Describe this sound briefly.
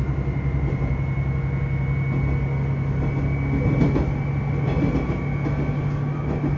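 Tosa Kuroshio Railway 8000 series diesel railcar under way, its diesel engine droning steadily with a thin high whine over the first two-thirds. A few short knocks from the track come through.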